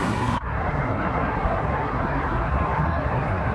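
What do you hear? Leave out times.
Steady city street ambience with traffic noise, an even rumble of passing cars.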